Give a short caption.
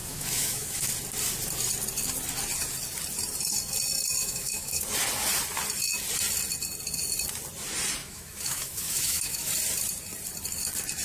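Dry, dusty sand crumbled and sifted through the fingers, grains trickling and pattering onto a heap of sand: a gritty hiss that swells and fades in irregular waves, with a few louder handfuls.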